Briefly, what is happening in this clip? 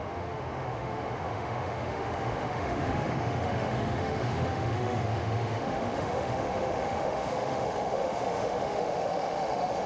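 Passenger train hauled by a diesel-electric locomotive (QSY 5218) pulling into a station.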